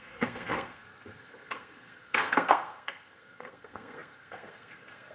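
Kitchen handling noise: a few clatters and knocks, the loudest about two seconds in, followed by small clicks, over a faint steady hiss.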